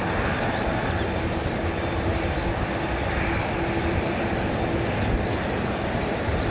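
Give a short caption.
Jet airliner engines running: a steady, even rushing noise at constant loudness.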